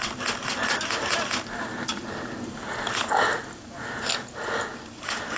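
Airsoft guns firing: a quick string of sharp pops at about four a second, then scattered single shots.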